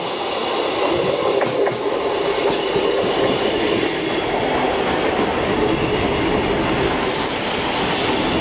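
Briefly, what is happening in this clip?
ScotRail Class 158 diesel multiple unit running along the platform close by.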